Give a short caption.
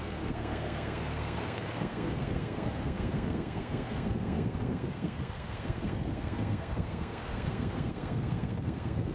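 Steady wind buffeting the microphone over rushing water, recorded from a boat moving on a river.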